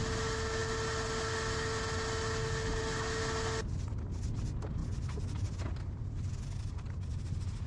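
A steady machine hum with a high whine runs for about four seconds and cuts off suddenly. After it comes a quieter stretch of soft rubbing with a few faint clicks, as a small roller spreads resin over a foam core panel.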